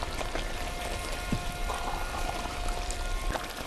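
Thick ajvar (roasted-pepper relish) being stirred with a wooden spoon in a large pot over the heat: irregular wet pops and plops from the simmering paste.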